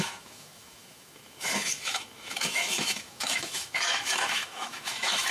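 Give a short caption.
A plastic cassette case and its paper index card being handled: the card rustling and scraping as it is slid out, with irregular clicks and rubbing of the hard plastic case, in several short spells with pauses between.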